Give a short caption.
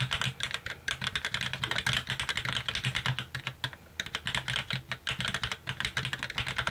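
Continuous typing on an LZ-CLS mechanical keyboard with lubed Cherry MX Vintage Black linear switches, KBDLAB 60 g springs and an aluminium half plate. It is a dense run of keystrokes with a couple of brief pauses.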